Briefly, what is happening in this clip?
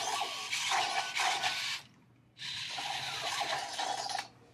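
Robosen Optimus Prime robot's servo motors whirring as it moves through a fight routine.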